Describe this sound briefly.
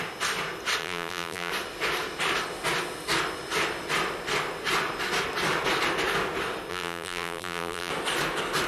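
Two-foot narrow-gauge steam locomotive working.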